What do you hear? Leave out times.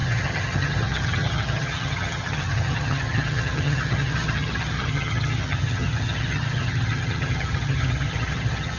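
Meatballs frying in a skillet of bubbling oil: a steady, fine sizzle over a loud, steady low hum.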